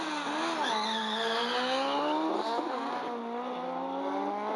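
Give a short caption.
Drag-racing cars at full throttle accelerating hard away down the strip, the engine pitch climbing and dropping back at each gear change.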